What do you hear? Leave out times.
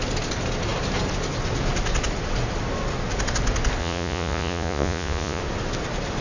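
A single felting needle stabbing quickly and repeatedly into wool fibres, making faint rapid ticks in several short spells as loose fur wool is needled onto the body of a miniature wool dog.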